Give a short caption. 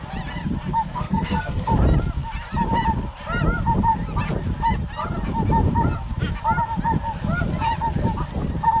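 Snow geese calling: many short, high-pitched honks overlapping in a continuous chorus, with low rumbling noise underneath.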